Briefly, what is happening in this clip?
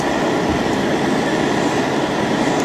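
Hairdryer blowing air through a pipe into a coal forge: a steady rushing noise with a faint motor hum, over the burning coal fire.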